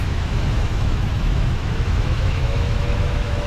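Car driving on the road: steady road rumble and engine noise, with a faint engine tone that rises a little about two and a half seconds in.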